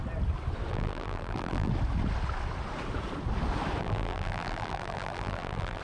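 Small surf waves breaking and washing up over the sand, with wind buffeting the microphone as a low rumble.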